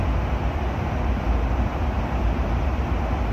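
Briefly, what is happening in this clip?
Airliner cabin noise in flight: a steady, loud, low rumble that holds unchanged throughout.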